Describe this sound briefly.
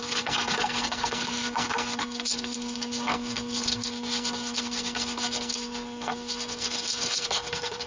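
A paintbrush's bristles stroking back and forth over a wet painted six-panel door, in repeated swishing strokes with short pauses and a few sharp knocks, over a steady low hum.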